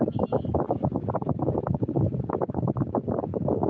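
Loud, rough rumbling noise on a phone's microphone, with dense flickering crackle and no clear words.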